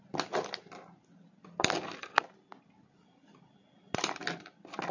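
Makeup containers being handled and knocked together off camera, in three short bursts of rustling and clicking: about half a second in, about two seconds in, and near the end.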